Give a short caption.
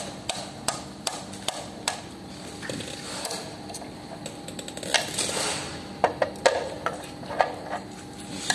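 Hex screwdriver ticking and clicking in the bolt heads as the shock absorber's mounting bolts on an electric scooter are turned.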